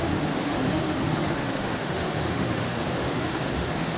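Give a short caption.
Marx O27 tinplate toy electric train running on its metal track, a steady, even running noise with no breaks.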